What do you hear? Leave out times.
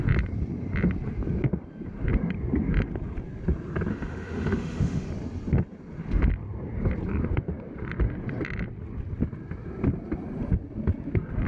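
Steel wheels and trucks of railroad passenger cars rolling directly overhead, heard from between the rails: a heavy, continuous rumble with irregular clicks and knocks of the wheels on the rails.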